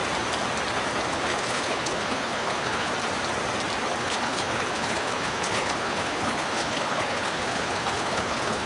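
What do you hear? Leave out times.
Steady heavy rain falling, with scattered sharp ticks of single drops landing close by.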